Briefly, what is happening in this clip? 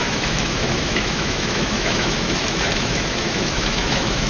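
Steady rain, an even hiss with scattered faint drop ticks.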